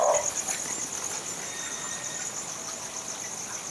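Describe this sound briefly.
Crickets or other night insects chirping steadily in a high, fast-pulsing trill.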